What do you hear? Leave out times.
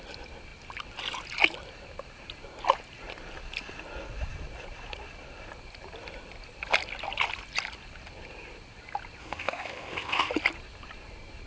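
Water sloshing and splashing in short, irregular bursts, about half a dozen times, over a low steady rumble.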